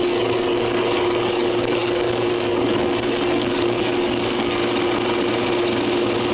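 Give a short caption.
Metal lathe running steadily with its chuck spinning a steel pin: an even mechanical hum that holds one pitch throughout.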